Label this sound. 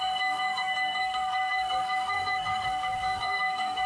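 level crossing bell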